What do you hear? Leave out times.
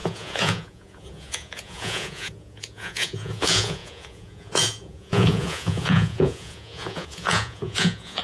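Plywood blocks and steel hinges knocking and clunking as they are handled on a workbench.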